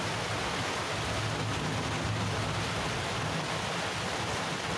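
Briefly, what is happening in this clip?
Steady heavy rain falling, an even, unbroken hiss.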